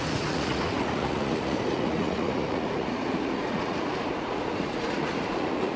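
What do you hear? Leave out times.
A steam-hauled heritage train approaching and growing steadily louder.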